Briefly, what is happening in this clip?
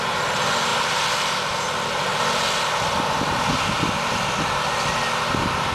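Diesel engines of a New Holland self-propelled forage harvester and a Deutz-Fahr tractor pulling a silage trailer, running steadily under load while chopping grass for silage. The sound is a continuous drone with a hiss over it.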